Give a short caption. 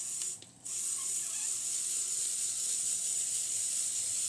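Hand-cranked apple peeler-corer turning a green apple through its blades: a steady, loud scraping hiss as the peel is cut away and the apple is cored and sliced.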